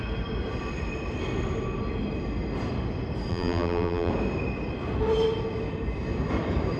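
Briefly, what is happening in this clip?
An Alstom R160A-2 New York subway train on the R line approaches through the tunnel and pulls into the station. There is a steady high wheel squeal over a heavy rumble.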